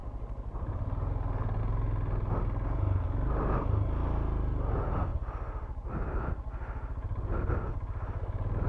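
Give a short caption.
Motorcycle engine running under load on a rough trail.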